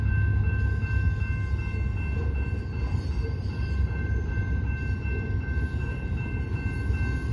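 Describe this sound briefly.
Canadian Pacific double-stack container train rolling past, its steel wheels rumbling and clattering on the rails, with steady high-pitched ringing tones held over the rumble.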